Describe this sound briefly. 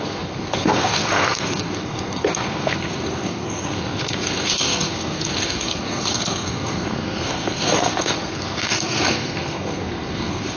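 Groundbait being thrown into the river near the bank: short plops and small splashes in the water, repeated at irregular intervals, about fifteen in all.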